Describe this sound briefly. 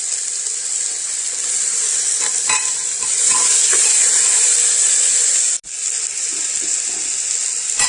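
Spices and chopped vegetables sizzling in hot oil in an aluminium pressure cooker, stirred with a metal spatula that scrapes and clinks against the pot now and then.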